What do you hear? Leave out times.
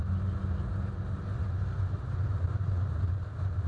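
Hyundai Coupé 1.6 16v's four-cylinder engine running at speed, with road noise: a steady, loud, low rumble whose pitch drifts a little up and down.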